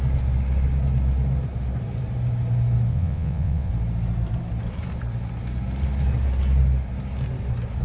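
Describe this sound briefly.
Vehicle engine running under load, climbing a rough, steep dirt track, heard from inside the cabin; the engine note shifts up and down several times as speed changes.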